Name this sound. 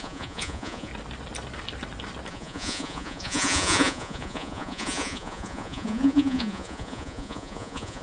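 noodle slurping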